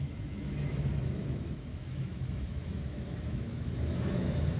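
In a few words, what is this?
jet airliner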